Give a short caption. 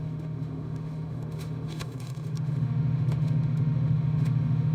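Open vending machine humming steadily while its coin and cash parts are handled.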